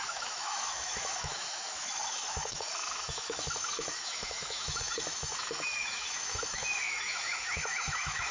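Insects chirping in a steady outdoor chorus, with rapid pulsed trills and a high repeated chirp, and a single sharp click about two and a half seconds in.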